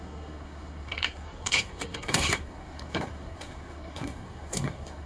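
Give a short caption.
Irregular metallic clinks and knocks of a socket and bolts being handled and fitted on a diesel engine, metal on metal.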